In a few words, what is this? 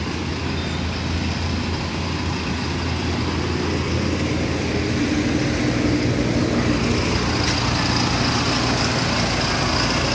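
tractor engine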